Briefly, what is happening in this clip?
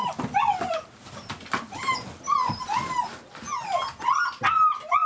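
Puppies whining and yipping in quick, short, high calls while tussling over a chew.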